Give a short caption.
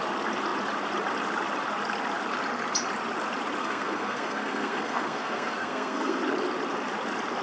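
Steady rushing of running water.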